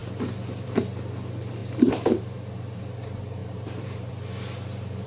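Cardboard shipping box being opened by hand: a few light knocks, a louder double crackle about two seconds in, then softer rustling of the flaps.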